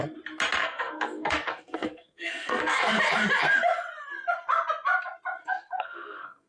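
A man and a woman laughing in short repeated bursts. Near the end there is a run of quick pitched laughing pulses, about four a second, that tails off.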